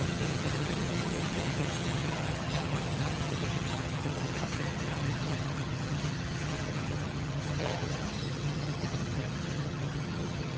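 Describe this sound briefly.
Mixed freight train cars (tank cars, boxcars, autoracks) rolling steadily past: a continuous low rumble of steel wheels on rail, with a couple of faint clicks.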